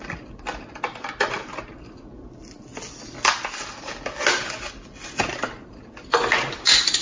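Cardboard backing and plastic blister of a Hot Wheels package crackling and tearing as it is pulled open by hand, in irregular bursts of crackles and rips, loudest near the end.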